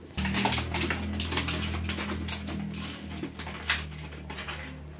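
Indian spitz dog chewing and tearing a scrap of paper: a run of crisp crackles and clicks. Under it runs a steady low hum that starts about half a second in and fades near the end.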